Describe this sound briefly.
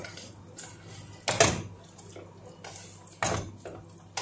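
Wooden spatula stirring food in a cooking pot: irregular scrapes and knocks against the pot.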